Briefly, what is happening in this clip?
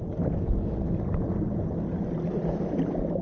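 A steady low engine drone under wind and water noise, with a few faint ticks.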